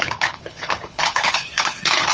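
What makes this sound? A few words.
small objects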